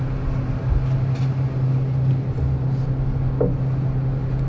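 Steady low machine hum, with a single light knock about three and a half seconds in.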